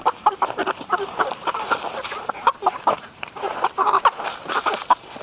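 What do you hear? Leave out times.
Several hens clucking and pecking at a sneaker and its lace.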